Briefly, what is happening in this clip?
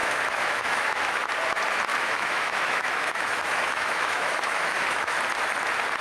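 Large audience applauding steadily without a break, with scattered voices calling out over the clapping.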